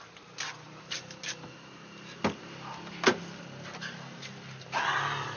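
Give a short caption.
A car door being opened amid footsteps and handling: a string of sharp clicks and knocks.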